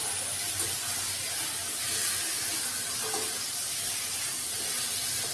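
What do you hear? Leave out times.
Potatoes and poppy-seed paste sizzling in hot oil in a wok, a steady hiss while the paste is fried down. A metal spatula stirs and scrapes, clicking against the pan a few times.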